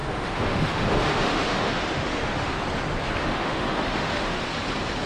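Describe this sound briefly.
Small ocean surf waves breaking and washing up the beach.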